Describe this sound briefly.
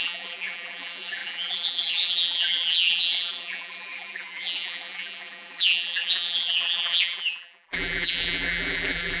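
Black-headed bulbul calling.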